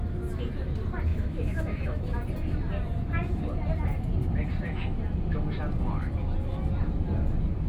Putuo District, Shanghai - Line 4 (Shanghai Metro)
from Caoyang Road Station to Zhongshan Park Station, Broadcasting messages on the train, Binaural recording, Zoom H6+ Soundman OKM II
Shanghai, China, 23 November, ~14:00